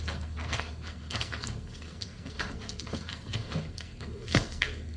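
Plastic-wrapped, taped parcel crinkling and rustling under hands, an irregular run of crackles and clicks. Near the end come two sharper snaps as scissors start cutting into the wrapping.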